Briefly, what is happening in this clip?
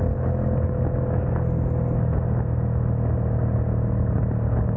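Motorcycle engine running steadily in fifth gear at highway speed, its pitch sinking slowly as the bike slows from about 60 to 47 mph, under heavy wind and wet-road noise.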